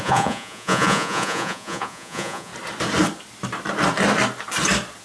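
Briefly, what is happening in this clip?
A knife cutting through corrugated cardboard: a series of irregular scraping, crunching strokes as a hole is cut into the side of a box.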